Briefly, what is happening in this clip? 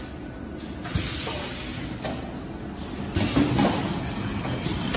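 A high-frequency PVC film welding and cutting machine running.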